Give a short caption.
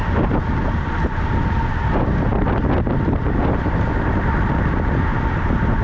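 Wind buffeting a microphone moving at cycling speed on a track bike, with a thin steady tone under it.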